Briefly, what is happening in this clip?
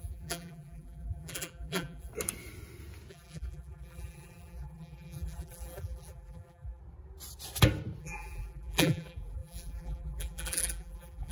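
Socket ratchet with an E18 Torx socket clicking in short strokes as it loosens the brake caliper mounting bolts, with scattered knocks and clinks of metal tools.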